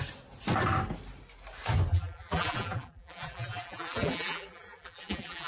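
Polystyrene packing corners being pulled off and handled, rubbing against plastic wrap, in a series of irregular scrapes and knocks.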